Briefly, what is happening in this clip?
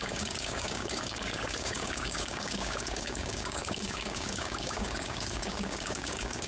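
Steady rain falling: a dense hiss of countless drops splashing.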